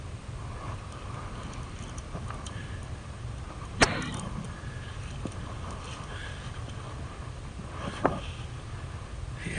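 Steady low rumble of wind and handling noise on a rod-mounted camera as a fishing reel is cranked to bring in a hooked catfish, with two sharp knocks about three and a half and eight seconds in.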